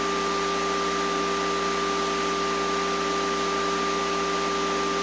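Steady electrical hiss and hum with a few constant whining tones, unchanging throughout; no mechanical or other sound.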